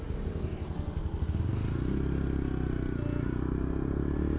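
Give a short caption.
Motorcycle engine running under way.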